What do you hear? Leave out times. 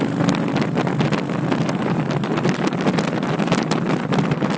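Touring motorcycle engine running steadily at cruising speed, with wind noise on the microphone.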